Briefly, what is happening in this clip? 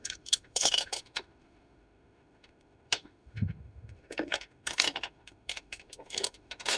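Steel chain links clinking and rattling as the chain is worked through a car wheel's spokes, with a padlock clanking against it.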